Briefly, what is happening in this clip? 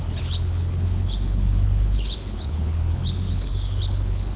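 Small birds singing.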